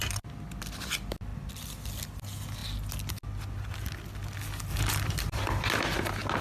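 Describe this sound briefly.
Plastic sleeves and sticker sheets handled by hand, crinkling and rustling in short bursts.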